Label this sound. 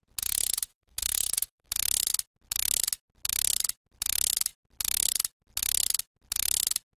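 hand tool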